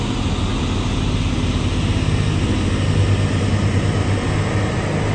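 Nissan diesel truck's engine labouring as it pulls away uphill under load, a steady low drone that grows stronger about halfway through.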